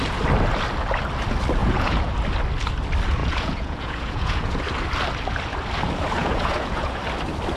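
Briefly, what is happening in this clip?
Wind buffeting the microphone over water splashing and slapping against a kayak on choppy sea.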